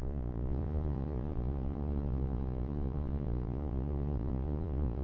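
Car driving along an open road, heard from inside the cabin: a steady, low rumble of tyre, road and engine noise.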